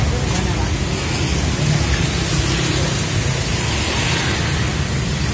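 Steady background hiss with faint voices murmuring underneath.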